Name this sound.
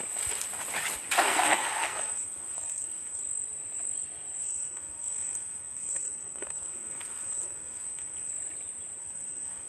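cast net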